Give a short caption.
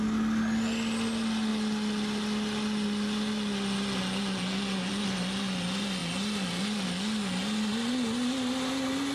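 Diesel Dodge Ram pickup's engine running at full power, dragging a pulling sled.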